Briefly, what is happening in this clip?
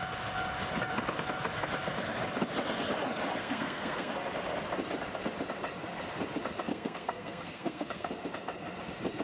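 D51 steam locomotive hauling a train of coaches approaches and passes.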